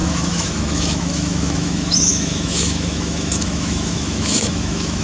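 Steady low drone of a distant engine, with a few brief high chirps, one rising sharply about one and a half seconds in, and a faint click near the end.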